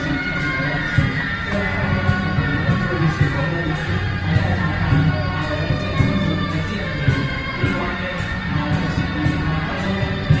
National Taiwan Museum, Taipei - temple festivals
Traditional temple festivals, Through a variety of traditional performing teams, Gods into the ceremony venue, Binaural recordings, Zoom H6+ Soundman OKM II
Zhongzheng District, 博物館